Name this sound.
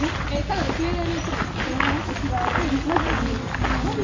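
footsteps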